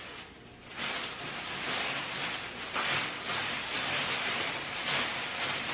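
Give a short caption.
Plastic shopping bag rustling and crinkling in surges as hands rummage in it and pull out a packaged picture frame.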